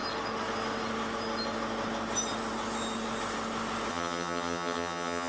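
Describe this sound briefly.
InterCity 125 (Class 43) power car's diesel engine idling, a steady hum over even engine noise.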